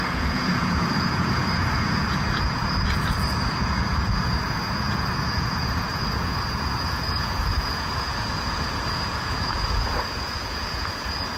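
Night insects trilling steadily on one high note, over a low rumble that slowly fades.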